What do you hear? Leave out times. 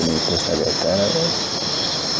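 Insects trilling in a steady, high, even drone.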